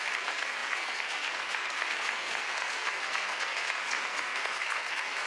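Large audience applauding steadily, a dense mass of many hands clapping.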